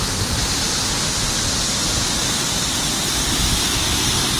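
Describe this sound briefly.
River rapids: fast water rushing and churning over boulders in a steady, unbroken rush of noise.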